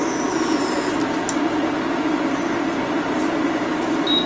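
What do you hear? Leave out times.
Cashew cheese mixture cooking in a stainless steel saucepan over a steady background hum.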